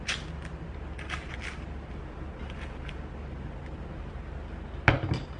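Light clicks and knocks of food and tableware being set into a ceramic pot and onto a wooden tray, with one sharper knock and a brief ring a little after four and a half seconds in.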